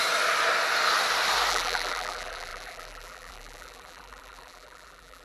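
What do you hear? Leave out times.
Loud sizzle of half-cooked vegetables and their liquid being poured onto fried fish in a hot pot.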